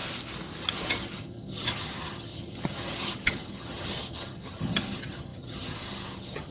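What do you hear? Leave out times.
Gloved hands kneading dry fine bulgur with onion and pepper paste in a stainless steel bowl: a continuous gritty rustling, with scattered light clicks.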